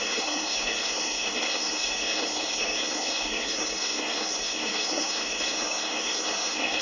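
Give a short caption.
Hoover Dynamic washing machine in its spin cycle: the drum motor gives a steady hum under a high whine that wavers regularly up and down in pitch.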